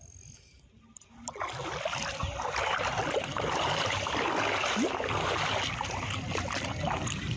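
Water splashing and sloshing, starting about one and a half seconds in and going on as a loud, continuous, noisy rush.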